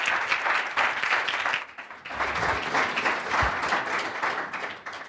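Audience applauding, dipping briefly about two seconds in, then fading out near the end.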